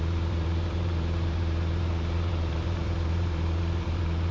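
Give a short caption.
Piper PA-28 Archer's four-cylinder Lycoming engine and propeller running at steady power, heard inside the cabin as a constant low drone with no change in pitch.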